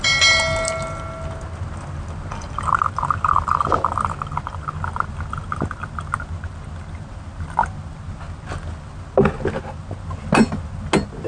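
Tea poured from a copper teapot into a glass tea cup, the stream splashing and gurgling into the glass for a few seconds. It opens with a ringing glass clink, and near the end come a few sharp knocks, the second the loudest.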